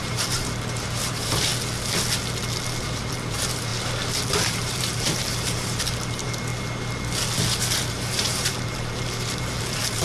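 Chef's knife cutting raw chicken thigh on a plastic cutting board: about eight sharp knocks of the blade against the board, the loudest about two seconds in, over a steady low hum.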